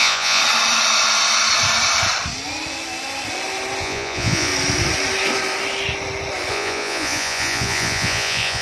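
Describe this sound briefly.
Remote-control toy excavator's small electric motors and plastic gearboxes whining as it works its arm and drives on its tracks. Two short runs come first.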